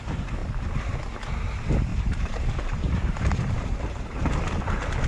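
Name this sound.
wind noise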